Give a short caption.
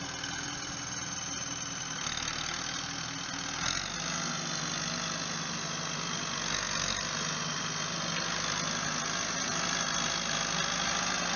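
New Holland TS110 tractor's 5.0 L four-cylinder turbo diesel engine running, its pitch shifting up and down a few times.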